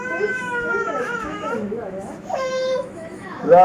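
An infant crying in a hanging cloth cradle: high-pitched, wavering fussing cries, a short cry, then a loud, long wail starting near the end.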